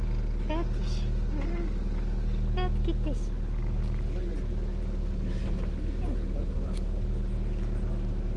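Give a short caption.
Tabby cat purring loudly right at the microphone while being stroked.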